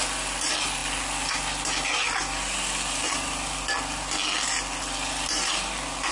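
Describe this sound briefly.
A spoon stirring and scraping through thick sauce frying in palm oil in a honeycomb-textured wok.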